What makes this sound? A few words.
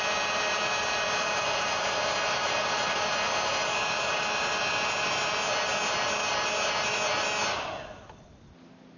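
heat gun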